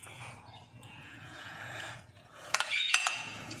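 Spoon stirring a creamy vegetable filling in a glass bowl: soft mixing at first, then a quick run of sharp clinks of the spoon against the glass about three seconds in.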